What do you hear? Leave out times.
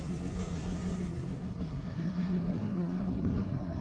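ALCO diesel locomotive engine of a metre-gauge train running steadily under load as the train climbs the ghat, a loud continuous drone mixed with rolling and wind noise.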